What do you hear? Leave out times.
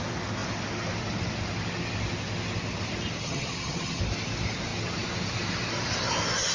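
A car drives through deep floodwater on a street.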